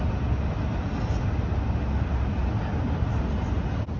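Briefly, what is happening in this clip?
Steady airport terminal background noise: a deep, even rumble with a wash of hiss above it.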